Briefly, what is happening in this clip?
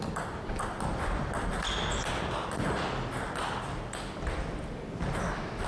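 Table tennis ball striking the players' bats and the table in a rally.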